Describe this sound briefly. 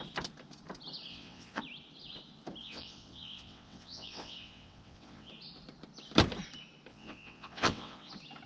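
Hands working loose plastic trim clips and panels at the front of a pickup truck: scattered light clicks and rattles.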